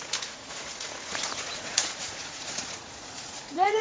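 Twigs snapping and leaves rustling in irregular sharp cracks as someone pushes through undergrowth. Near the end, a voice calls out once in a long rising-then-falling shout.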